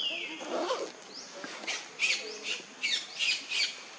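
High-pitched animal calls: a falling squeal at the start, then a quick run of short, sharp squawks and chirps in the second half.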